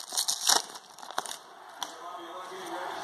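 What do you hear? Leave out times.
Plastic wrapper of a trading-card pack crinkling and tearing as it is pulled open by hand, a run of irregular sharp crackles.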